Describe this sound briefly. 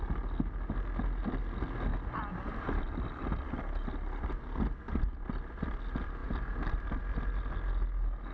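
Alpine slide sled running fast down its concrete track, a steady rattle and rumble from the runners on the trough, with wind buffeting a head-mounted camera's microphone.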